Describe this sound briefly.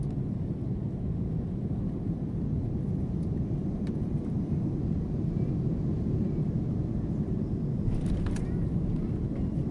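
Airliner cabin noise on final approach.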